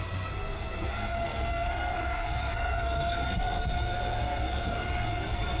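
Electric motor of a motorhome's slide-out room whining steadily as the slide extends, over a low rumble.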